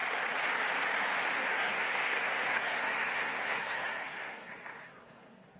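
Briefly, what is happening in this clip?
Audience applauding, steady.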